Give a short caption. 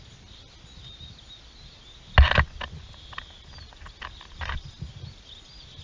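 A chorus of small songbirds chirping and twittering continuously, over a low rumble. Scattered faint clicks run through it.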